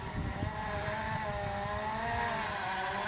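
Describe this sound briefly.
Quadcopter drone's electric motors and propellers buzzing in flight, the pitch wavering up and down as the throttle changes.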